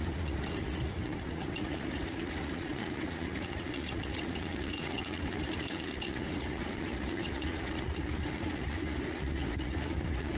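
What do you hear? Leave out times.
Thunderstorm rain: a steady rushing noise with a low rumble underneath and scattered small ticks of drops.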